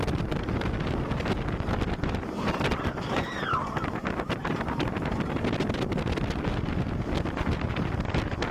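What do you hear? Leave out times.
Wind rushing over the microphone and the rumble of a Bolliger & Mabillard wing coaster train running through its course, loud and continuous.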